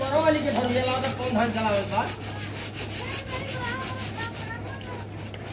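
Rubbing and rustling handling noise as a phone brushes against a long-haired dog's fur. A wavering, pitched, voice-like sound is heard over it for the first two seconds and again faintly around four seconds in.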